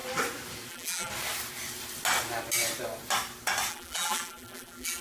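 Food frying in butter in a frying pan, a utensil stirring and scraping it in about seven quick, irregular strokes that start about a second in, over a light sizzle.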